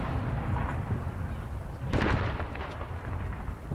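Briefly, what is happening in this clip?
Aerial firework shells, No. 5 (about 15 cm) shells, bursting.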